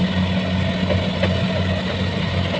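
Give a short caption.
Kubota combine harvester's diesel engine running steadily while cutting ripe rice: a low, pulsing drone with a higher whine over it that dips and recovers in pitch a couple of times.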